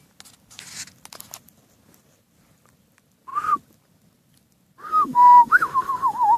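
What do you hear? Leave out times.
A person whistling.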